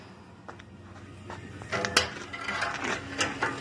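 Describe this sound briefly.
A few light clicks and knocks of hands handling a steel barbecue smoker pit.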